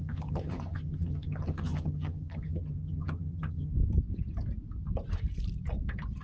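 Low wind rumble and water lapping around a small fishing boat, with scattered light clicks and knocks.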